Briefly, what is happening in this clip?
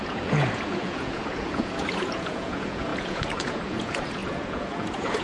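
Steady rush of water flowing below a dam spillway.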